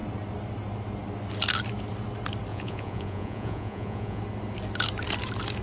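Plastic-packaged magnets rustling and crinkling as they are flipped through on a peg rack by hand, in short bursts about one and a half seconds in and again near the end, over a steady low background hum.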